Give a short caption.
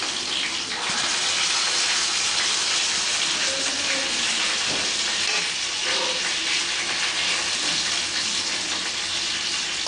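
Fish frying in hot mustard oil on a tawa.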